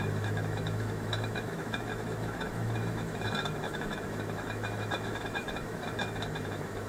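Metal camping pot of tomato stew simmering on a gas stove, its lid ticking and clinking lightly and irregularly, several small ticks a second. A low steady hum runs underneath.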